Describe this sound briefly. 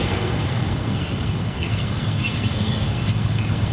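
Small birds calling in the background: scattered short high chirps and whistles.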